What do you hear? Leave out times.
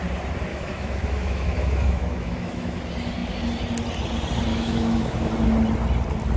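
An engine running steadily nearby, its low hum drifting slightly in pitch, with wind gusting on the microphone.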